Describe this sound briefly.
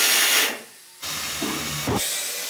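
Corded electric chainsaw running and cutting into solid wood, a steady high whine that stops and starts several times.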